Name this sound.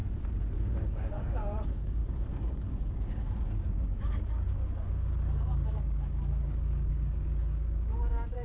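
jeepney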